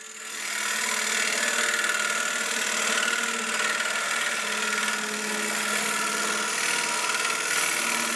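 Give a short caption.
Wood lathe running while a small high-speed-steel turning tool cuts into the spinning wood, thinning a canteen's wall: a steady, loud cutting hiss over the lathe's hum, with two brief breaks.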